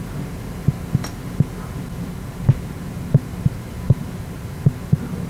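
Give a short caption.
Fingertip taps on an iPad touchscreen as the keys of a sampler app are played: about fifteen dull, irregularly spaced knocks over a steady low hum.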